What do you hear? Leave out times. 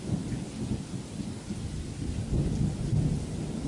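Thunder rolling in long, deep rumbles, dying away to a lull.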